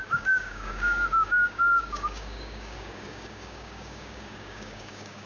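A person whistling a short phrase of about nine quick, clear notes that step slightly down in pitch, lasting about two seconds, followed by faint rustling of the paper being handled.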